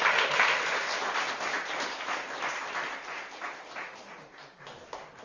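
Audience applauding, a dense crackle of clapping that fades steadily away toward the end.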